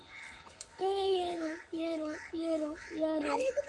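A crow cawing: a run of short, harsh calls, about three a second, starting about a second in.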